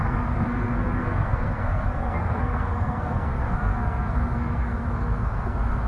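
Steady open-air noise with a low rumble, and faint, distant calls from footballers on the pitch.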